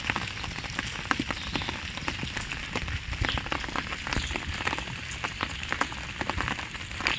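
Cat eating scraps off the ground: faint, irregular crackly clicks of chewing and of the scraps and dry leaves shifting under its mouth and paws.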